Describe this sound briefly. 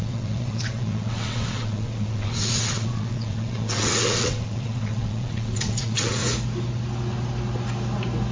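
Ramen noodles being slurped in several short, noisy sucks.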